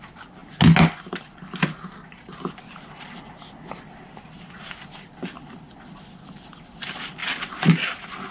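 Soft handling noise of ribbon being threaded through a metal bulldog clip and tied by hand. A short sharp sound stands out about half a second in, and a few smaller ones come near the end.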